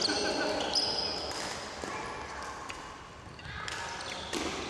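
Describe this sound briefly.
Badminton doubles rally: racket strokes on the shuttlecock as short sharp hits, with sneakers squeaking on the wooden court floor, in a large reverberant sports hall.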